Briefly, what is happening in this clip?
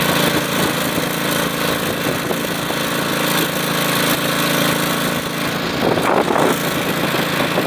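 Small engine of a portable fire pump running steadily at working speed as it drives a hose.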